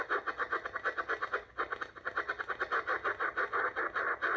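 Shortwave receiver's static hiss, heard through its narrow single-sideband filter, chopped into rapid pulses of roughly ten a second as each step of the tuning knob briefly mutes the audio. Near the end the tuning stops and the hiss runs on steadily.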